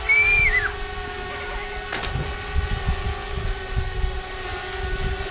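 Quadcopter drone hovering overhead, its propellers giving a steady hum, with wind gusting on the microphone.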